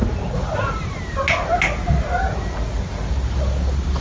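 Two sharp clicks about a third of a second apart, over faint sliding, voice-like calls in the background.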